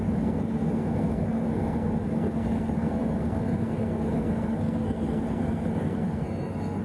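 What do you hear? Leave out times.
A Kirow KRC 1200 rail crane's engine runs at a steady pitch, a constant hum that does not change. Faint, brief high squeaks come now and then over it.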